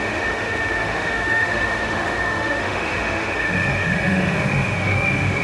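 New Taipei Metro Circular Line train running on elevated track, heard from inside the car. There is steady running noise with a high, slightly falling two-note whine, and a louder low rumble builds about halfway through.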